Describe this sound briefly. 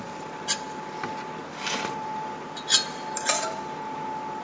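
A metal spoon stirring honey into a jerk spice rub in a stainless steel mixing bowl: a sharp knock.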